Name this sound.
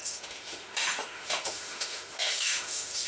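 mixer grinder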